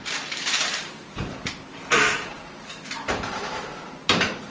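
An oven door being opened and a baking tray handled: about five separate short clunks and rustles, with one low thump.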